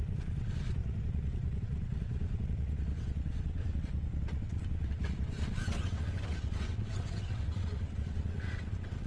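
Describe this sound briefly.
Polaris RZR side-by-side driving down a rocky creek-bed washout, its engine running steadily under repeated knocks and clatter from the chassis. Repeated squeaks come from the suspension: the "Polaris squeak" of worn shock bushings at 7,000 miles, along with the rear sway bar shearing off the frame.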